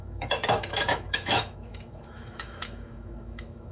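A glass honey jar, its glass lid and a glass honey dipper clinking and knocking together as they are handled and fitted together. There is a quick cluster of knocks in the first second and a half, then a few light ticks.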